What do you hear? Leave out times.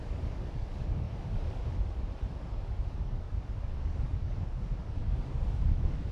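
Wind buffeting the microphone in gusts over the steady wash of surf.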